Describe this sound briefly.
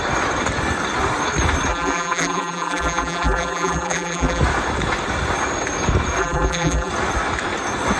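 Belladonna/capsicum plaster perforating machine running steadily: a dense mechanical clatter of rollers and mechanism with rapid, irregular clicking.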